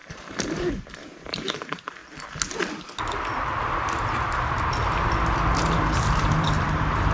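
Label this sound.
rope climbing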